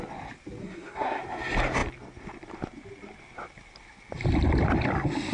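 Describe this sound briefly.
Underwater recording of a diver's scuba breathing: scattered clicks and knocks.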